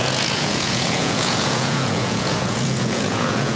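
Several pit bike engines racing together at high revs, a continuous overlapping engine noise from the pack of bikes, echoing in an enclosed hall.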